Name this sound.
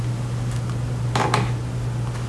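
paintbrush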